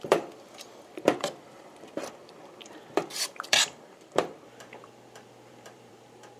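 A spoon stirring thick apple butter, clinking and scraping against the side of a stainless steel stockpot in a series of sharp knocks. The knocks stop about four and a half seconds in.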